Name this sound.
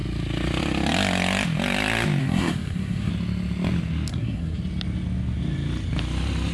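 dirt bike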